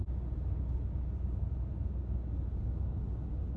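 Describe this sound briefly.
Steady low road and engine noise of a bus cruising on a highway, heard from inside its cabin.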